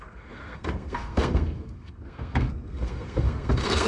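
Scrap items being handled: a handful of separate knocks and clunks, then a rougher scraping noise near the end.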